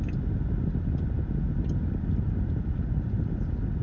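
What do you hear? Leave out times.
A person chewing soft candied yams, with a few faint wet clicks from the mouth and fork, over a steady low rumble inside a car's cabin.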